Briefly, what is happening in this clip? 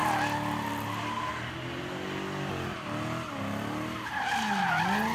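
A car engine runs loud under way, its pitch rising and dipping.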